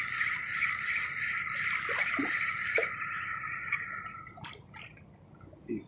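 A steady, high-pitched chirring chorus of calling animals fades out about four seconds in. Near silence follows, with a few faint ticks.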